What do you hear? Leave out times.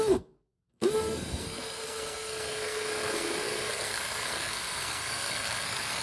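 Makita cordless drill with a masonry bit drilling a fixing hole into a plastered wall.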